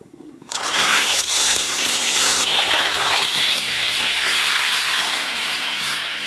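A sharp click as the starting gate is released, then a steady rushing rattle of die-cast toy cars rolling down a plastic race track, easing off near the end.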